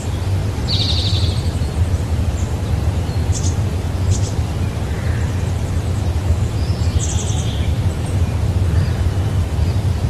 Sherwood Forest - Quiet Morning
Some people are night owls, some are early birds -- it's genetic; you can't help what you are. I find the early morning wonderfully fresh and inviting, with the trees full of life in the morning sun -- and very little else moving.
Major elements:
* Birds (crows, starlings, chickadees, seagulls, finches, an owl, a woodpecker, and several others I can't identify)
* Cars and trucks
* Airplanes (jet and prop)
* Dogs
* A rainshower ends the recording session